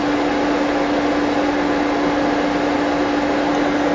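Steady hum of bench test equipment's cooling fan, with one constant low tone over an even whirring hiss.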